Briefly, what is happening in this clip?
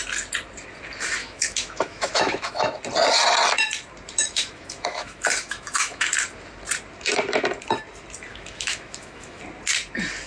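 Crab shell and legs cracking and crunching in the hands and between the teeth while she chews, in irregular clusters of short crackling clicks, with now and then a click against the ceramic plate.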